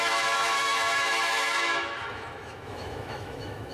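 Train horn sounding one long, steady blast for about two seconds, then dying away.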